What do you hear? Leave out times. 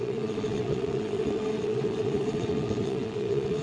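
John Deere 5100E tractor's diesel engine running at a steady drone while driving across the hayfield, heard from inside the cab.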